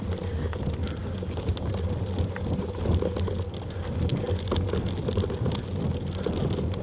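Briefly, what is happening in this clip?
Mountain bike ridden fast over a dry dirt trail: wind rushing over the action camera's microphone, with a steady rumble and frequent small rattles and knocks from the bumpy ground.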